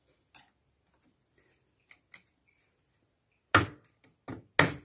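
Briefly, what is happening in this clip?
Hand tools and metal starter parts knocking and clinking on a workbench while a disassembled Paris-Rhône starter motor is worked on. There are about a dozen separate sharp knocks.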